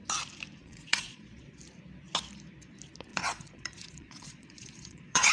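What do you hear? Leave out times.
Metal spoon mixing curd rice in a steel vessel: irregular soft squelches of yogurt-coated rice with scattered scrapes and taps of the spoon on the pot.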